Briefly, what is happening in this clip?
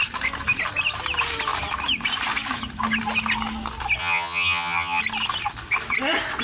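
A flock of month-old chickens clucking and peeping continuously, many short high calls overlapping, while they peck at feed on a wooden board.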